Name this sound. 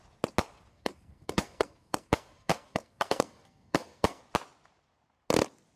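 firework cake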